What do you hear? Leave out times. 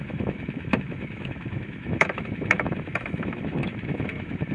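Wind noise on the microphone over the sea around a small boat.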